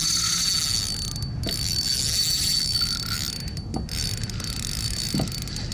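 Spinning reel being wound in while a hooked fish is played, its mechanism making a ratcheting sound, over a steady low rumble.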